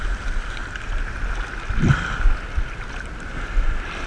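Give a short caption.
Muffled sloshing of surf around a GoPro in its waterproof housing held at water level, with scattered low knocks of water against the case.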